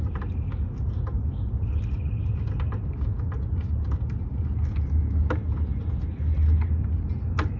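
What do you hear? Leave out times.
Hand tool working fairing fasteners loose on a Kawasaki ZX-10R sport bike: scattered light clicks and taps, over a steady low rumble.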